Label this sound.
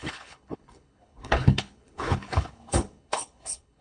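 servo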